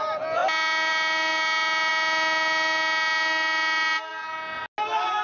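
Horn of a WDM3A diesel locomotive sounding one long, steady blast of about three and a half seconds. It starts about half a second in and cuts off abruptly, with voices around it.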